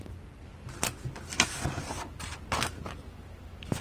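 Comic book pages being turned: a short tick, then a run of papery swishes and crinkles over about two seconds, and another tick near the end.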